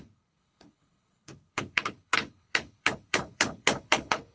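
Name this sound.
hammering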